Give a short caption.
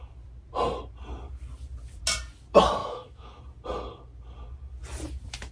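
A man's hard breathing under exertion during a set of squats.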